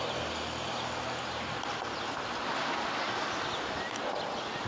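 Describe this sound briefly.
Scattered distant gunshots over steady outdoor background noise.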